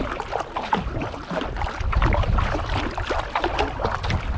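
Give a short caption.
Sea kayak being paddled on calm sea: paddle blades dipping and water splashing and trickling along the hull, with a low wind rumble on the microphone.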